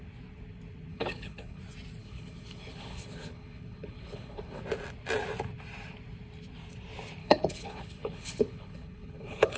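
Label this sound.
vegetable peeler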